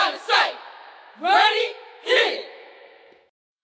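Cheerleading squad shouting a cheer together in loud, echoing calls: two quick shouts, then two longer ones that rise in pitch, fading out after about three seconds.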